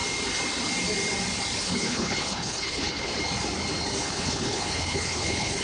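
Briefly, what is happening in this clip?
Goldfist automatic carpet washing machine running: a steady machine noise with water spraying onto the carpet and a thin, continuous high whine.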